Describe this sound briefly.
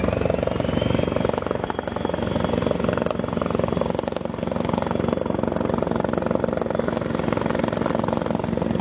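Bell 412HP twin-turbine helicopter with a four-blade main rotor, flying in on approach and hovering down to land. Steady rotor beat under a thin, high turbine whine.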